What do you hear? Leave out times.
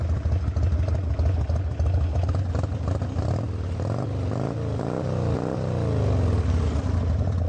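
1992 Harley-Davidson Dyna Glide's 1340 cc Evolution V-twin being started.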